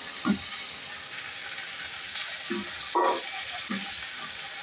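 Chopped cowpea (lobia) pods sizzling in hot oil in a steel kadhai, with a few short scrapes and clinks of the spatula against the pan as they are scooped out.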